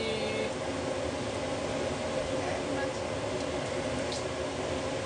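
Onions frying in oil in a frying pan: a steady sizzling hiss over a constant hum. A short steady tone fades out within the first second, and there are a few faint light clicks later on.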